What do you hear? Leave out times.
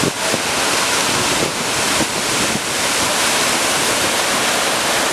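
Loud, steady rushing noise of wind and water, with wind buffeting the microphone.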